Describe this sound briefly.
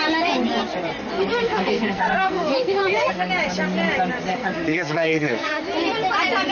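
Several people talking at once: lively, overlapping chatter of a crowd of voices.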